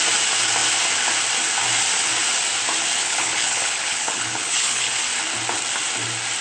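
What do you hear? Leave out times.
Mint paste frying in hot oil in a steel kadai, a steady sizzle, while a wooden spatula stirs and scrapes it around the pan.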